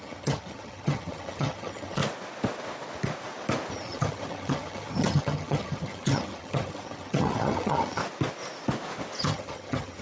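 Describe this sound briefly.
Football being juggled, kept up off the feet and knees.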